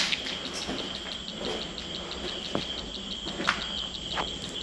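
Crickets chirping in a steady high trill with a fast, even pulse. A sharp click right at the start, then a few scattered light footsteps on a debris-strewn floor.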